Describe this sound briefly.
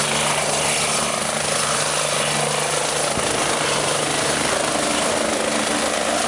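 BK 117 B2 air-rescue helicopter lifting off and climbing away, its twin turboshaft engines at full power. The rotor beats steadily over the turbine whine.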